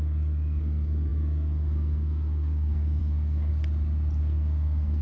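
A loud, steady low drone from a running engine or similar motor, unchanging throughout, with faint voices underneath.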